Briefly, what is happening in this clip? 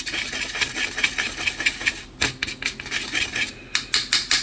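A wooden stir stick scraping and stirring oil paint in a well of a metal paint palette, mixing a pin wash.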